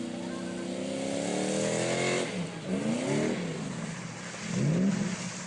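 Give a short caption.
Lifted Toyota Hilux pickup's engine revving hard with its wheels spinning in mud.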